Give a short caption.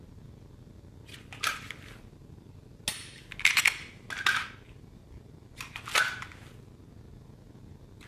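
Handgun shots, about a dozen sharp reports fired singly and in quick pairs or threes at uneven intervals, each with a brief ringing tail.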